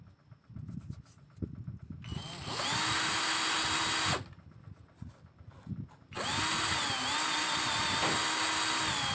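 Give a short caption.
Small bench drill press running in several spells with short bursts between, its motor whine sagging in pitch each time the bit is pressed into the wood.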